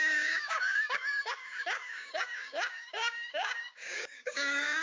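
A person laughing in a high voice: a long, unbroken run of short 'ha's, each rising in pitch, about three a second.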